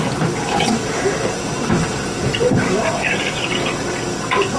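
Tap water poured from a glass measuring cup into small cups: a faint trickle with a few light knocks.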